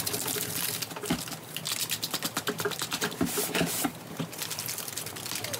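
Small plastic mixing jar of Angelus flat white paint and 2-Soft being shaken by hand to mix it, a quiet, fast patter of small clicks and knocks.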